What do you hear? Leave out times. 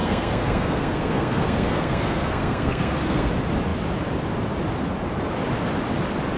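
Whitewater rapids at high water rushing steadily around a kayak, with water and wind buffeting the microphone.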